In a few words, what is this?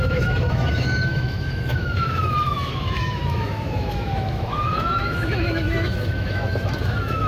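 siren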